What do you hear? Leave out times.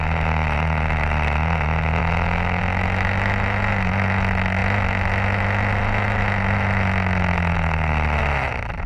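Old Honda CBR motorcycle engine running under way, its note rising and falling with the throttle.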